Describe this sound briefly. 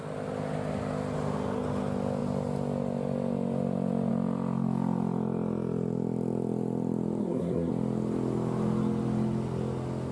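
Old Mitsubishi Fuso truck's diesel engine working hard uphill as it passes.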